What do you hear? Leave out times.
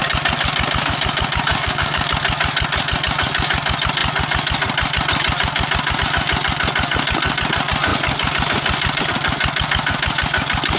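Walking tractor's single-cylinder diesel engine running steadily under load as it pulls a disc plow through soil, with a rapid, even thumping beat.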